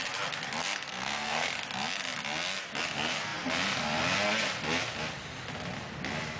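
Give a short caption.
Off-road dirt bike engines revving up and down.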